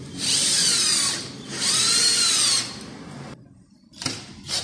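Cordless drill-driver driving a 4x50 screw into melamine board in two bursts of about a second each, the motor's pitch rising and falling under load. The screw goes in flush without difficulty. A few sharp clicks follow near the end.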